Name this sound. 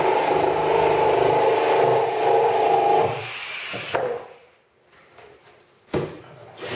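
power tools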